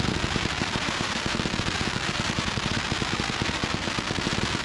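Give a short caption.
Fireworks display: a dense, continuous barrage of crackling and bangs, many small reports packed together without a break.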